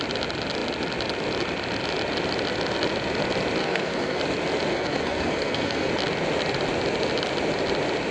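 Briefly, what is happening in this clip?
Steady wind rush over a motorcycle-mounted camera at cruising speed, with the engine and tyre noise of a Buell 1125R V-twin sport bike running underneath.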